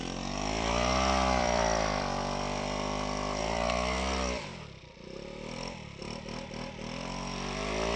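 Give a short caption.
Small scooter engine revved hard in three long bursts, its pitch rising and falling, labouring to push the scooter through a muddy bog.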